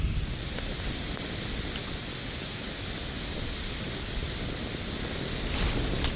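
Long log fire of white ash logs burning with a steady hiss and a few sharp pops.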